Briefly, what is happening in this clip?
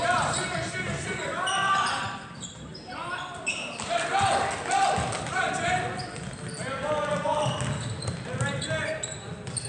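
A basketball dribbling and bouncing on a hardwood gym floor during play, under voices calling and shouting that echo around the gym.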